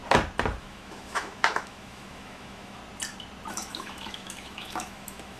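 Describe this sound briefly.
Hot water poured in a thin stream from a steel gooseneck kettle into a ceramic mug, a faint trickle.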